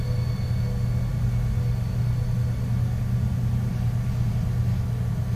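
Steady low background hum with no changes or distinct events.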